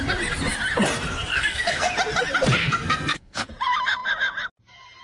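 People laughing in quick, high giggles, cut off abruptly about three seconds in. A much quieter stretch follows, with a faint thin steady tone.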